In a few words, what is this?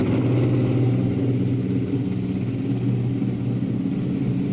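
motorcycle engine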